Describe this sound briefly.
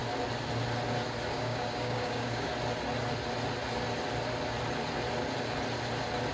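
KitchenAid K400 blender running steadily at low speed (setting 2), its motor humming evenly as it blends a liquid almond-and-strawberry mix.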